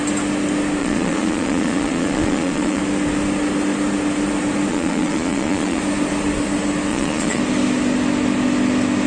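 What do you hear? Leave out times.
Steady hum of a running Cobas e411 immunoassay analyzer, its fans and motors giving a constant drone with two low tones.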